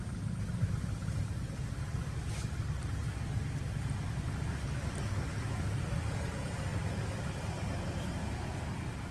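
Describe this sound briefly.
A steady low engine rumble, as of a motor idling.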